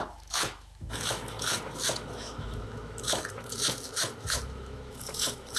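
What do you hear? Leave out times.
Chef's knife chopping green onions on a cutting board.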